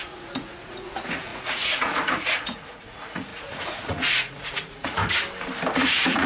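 Rummaging in a wooden wardrobe: things shifted and rustled on its shelves, with repeated knocks and rubbing against the wood, and the wardrobe door handled near the end.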